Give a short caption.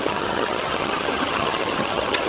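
Shallow river running over a stony riffle: a steady rush of flowing water, with a few light clicks over it.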